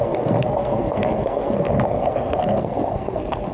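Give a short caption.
Underwater noise picked up by the camera: steady gurgling and sloshing of water, with a constant crackle of small clicks.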